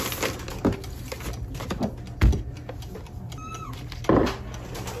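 A plastic zip-top bag crinkles as it is handled, then kitchen items, including a glass jar, are set down on the countertop with two sharp thumps. A brief high squeak comes between them.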